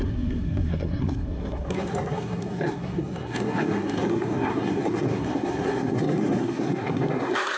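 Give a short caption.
Mercedes-Benz G-Class engine working under load on a loose gravel slope, its pitch rising as it accelerates, with stones ticking and crunching under the tyres.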